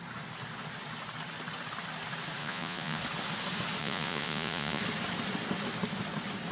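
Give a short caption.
Danby DWM17WDB portable top-load washer in its spin cycle: the motor runs steadily with a low hum while water rushes off the spinning tub.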